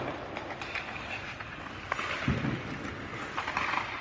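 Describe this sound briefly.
Ice hockey practice: sharp cracks of sticks hitting pucks and pucks hitting the boards or goal, echoing in an indoor rink.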